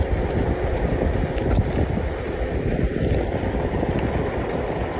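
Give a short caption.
Wind buffeting the microphone of a Zero 10 electric scooter ridden at speed, over the rumble of its tyres on tarmac. A faint steady whine runs underneath.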